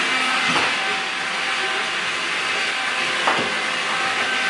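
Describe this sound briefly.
Vacuum cleaner running steadily, its motor giving a constant hum under a rushing noise.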